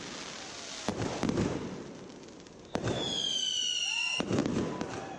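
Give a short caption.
Aerial fireworks going off: several sharp bangs and spells of crackling as shells burst.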